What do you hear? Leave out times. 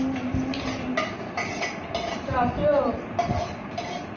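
Metal spoons clinking and scraping against stainless steel bowls while eating noodles, in many short sharp clinks, some ringing briefly.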